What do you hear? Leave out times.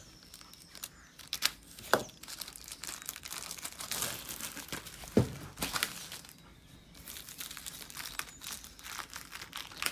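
Clear plastic shrink-wrap being handled and peeled off a large hardcover book: irregular crinkling and crackling in bursts, with sharp clicks and quieter stretches in between.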